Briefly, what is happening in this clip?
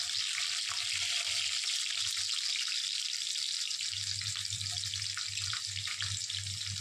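Diced carrots and green chillies frying in hot oil in a kadai: a steady sizzling hiss.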